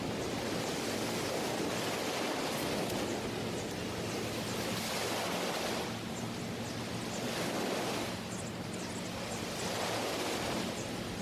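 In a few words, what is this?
sea waves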